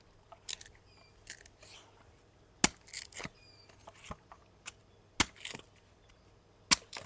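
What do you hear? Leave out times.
Large knife chopping into the husk of a green coconut.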